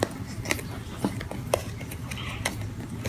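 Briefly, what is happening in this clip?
A yellow cloth cover rustling as it is worked off a plastic box, with scattered small clicks and knocks of handling.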